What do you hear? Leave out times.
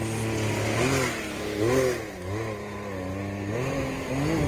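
Can-Am side-by-side engines revving up and down in repeated throttle blips as they crawl up a rocky ledge.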